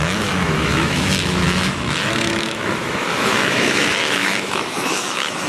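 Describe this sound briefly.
Dirt bike engines revving up and down as riders accelerate, shift and back off around a motocross track.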